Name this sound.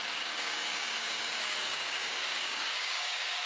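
hammer drill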